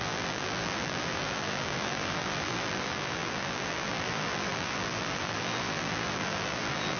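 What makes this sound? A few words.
stream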